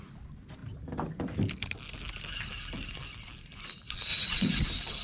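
Fishing gear knocking against an aluminium jon boat's hull: a few knocks early, then one sharp knock near the end, the loudest sound. About three and a half seconds in, a steady high whine starts and keeps going.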